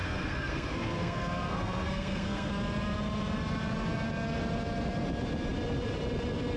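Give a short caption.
Vortex VLR 100cc two-stroke kart engine at full race pace.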